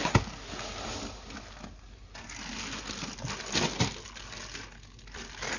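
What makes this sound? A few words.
plastic packaging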